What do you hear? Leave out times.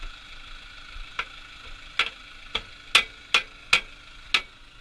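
Tractor engine idling steadily, with a hammer striking metal on a plough.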